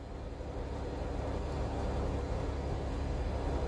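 Steady low engine and road rumble inside a truck cab while driving, growing slightly louder over the first couple of seconds.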